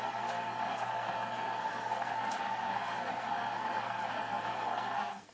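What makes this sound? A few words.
beacon motor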